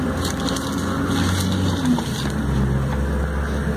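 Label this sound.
vehicle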